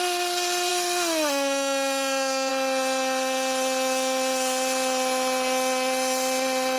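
Pulsed MIG arc from an HTP Pro Pulse 200 welding aluminum: a steady, high buzz at the pulse rate over a hiss. Its pitch steps down slightly about one and a half seconds in.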